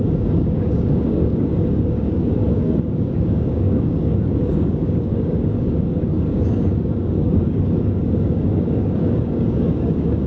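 Steady, deep roar of an Airbus A321 airliner's engines and airflow heard inside the cabin during the climb.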